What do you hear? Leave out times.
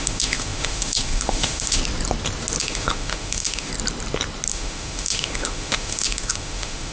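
Mouth sounds close to a microphone.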